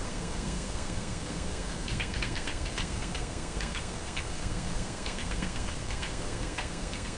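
Light clicks of computer keyboard keys on the numeric keypad, tapped in short quick runs of a few presses each, over a faint steady hum.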